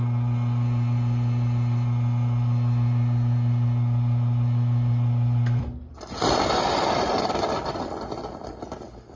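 The rotary pump of a Rocket Giotto Evoluzione R espresso machine runs with a steady hum while the shot pulls, then cuts off about five and a half seconds in. A loud hiss follows as the three-way valve vents the group's pressure, fading away over about three seconds.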